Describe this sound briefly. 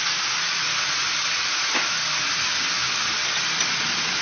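Angle grinder running and grinding stainless steel tube, a steady whine with a grinding hiss.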